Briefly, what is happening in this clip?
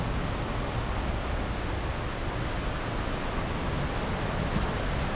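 Steady wash of sea surf and wind, with a low rumble of wind on the microphone.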